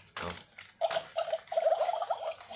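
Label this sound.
toy starfish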